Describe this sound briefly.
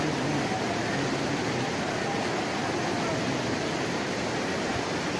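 Steady rush of a monsoon waterfall and stream, a dense, even roar of water with no pauses.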